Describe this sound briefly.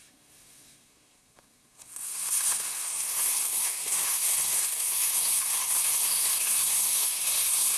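Vintage 1950s Yoshiya tin wind-up Space Dog robot.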